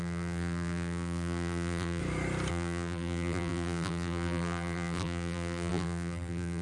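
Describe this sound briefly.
1993 Suzuki King Quad 300's single-cylinder four-stroke engine running steadily under throttle on a trail ride, now running a lot better after its carburetor work.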